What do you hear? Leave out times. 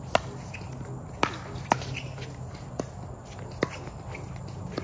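Pickleball paddles striking the ball in a doubles rally.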